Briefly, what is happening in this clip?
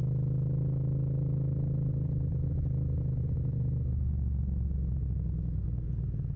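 Yamaha MT-07's parallel-twin engine running under the rider.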